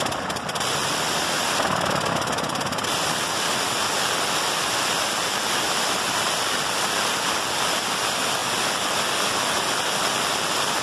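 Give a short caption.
1918 Gnome rotary aircraft engine running on a test stand with its propeller turning, a loud rapid firing.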